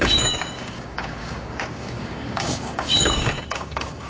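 Chalk writing on a blackboard: short tapping and scraping strokes, with two brief high-pitched squeaks of the chalk about three seconds apart.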